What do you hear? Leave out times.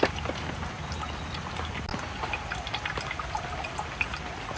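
Filtered water dripping from the bottom of a bamboo-tube water filter into a small clay pot holding water.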